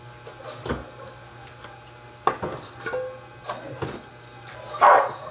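A metal spoon clinking and scraping in a stainless steel basin as pet food is mixed, with a few light clinks, then a dog barks once a little after five seconds in, the loudest sound.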